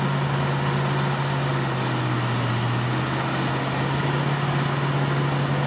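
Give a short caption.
Hymac 880 tracked hydraulic excavator's diesel engine running steadily while digging, its note dropping slightly and recovering a few times as the load changes.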